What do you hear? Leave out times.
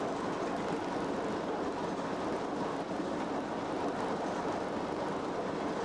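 Steady running noise inside the cab of Class 87 electric locomotive 87033 at speed: wheels on the rails and the locomotive's machinery giving a continuous drone.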